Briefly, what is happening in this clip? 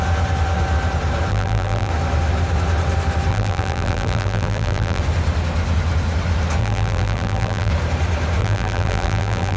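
Cat wheel loader's diesel engine idling steadily.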